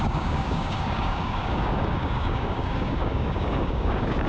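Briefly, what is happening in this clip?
Steady, loud wind rush buffeting the microphone of a camera on a road bike riding at racing speed in a pack.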